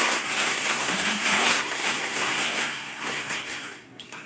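Clear plastic packaging crinkling and rustling steadily as a folded saree is pulled out of its bag, dying away near the end.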